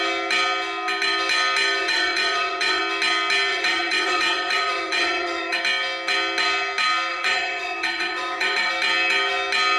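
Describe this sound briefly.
Church bells chimed in a rapid repique.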